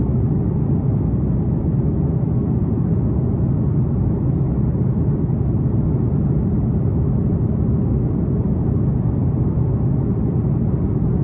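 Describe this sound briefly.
Steady, loud cabin rumble inside an Airbus A330 airliner under way, from its jet engines and the airflow over the fuselage.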